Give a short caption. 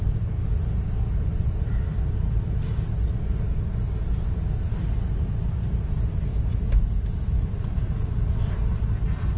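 Steady low rumble of a 31-foot RV's engine and road noise, heard from inside the cab as it creeps along in city traffic.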